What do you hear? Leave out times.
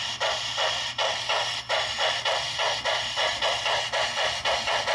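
Steam-locomotive sound from the sound decoder in a brass O-scale Garratt model: a hiss.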